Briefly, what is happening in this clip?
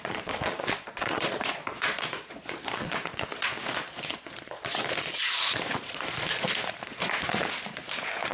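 Gift bag and wrapping paper crinkling and rustling as they are handled, in irregular spells.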